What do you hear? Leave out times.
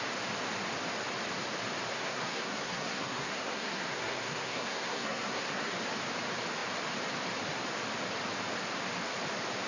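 Small stream cascading over rocks and boulders, a steady, even rush of falling water.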